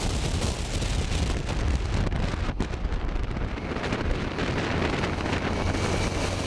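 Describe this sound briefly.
Wind rushing over the microphone on a moving Kawasaki Versys 1000 motorcycle, a steady loud rush with low road rumble underneath.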